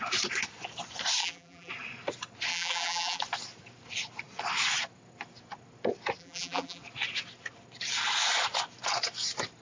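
Paper pages and card inserts of a handmade junk journal rustling and sliding as they are handled and turned, in several short bursts with light taps between them.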